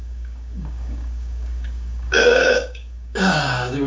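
A man burping loudly after drinking a beer: a short, partly forced burp a little over two seconds in, then a second, longer burp near the end.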